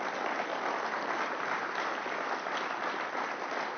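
Audience applauding steadily, a dense even clatter of many hands clapping at the end of a speech.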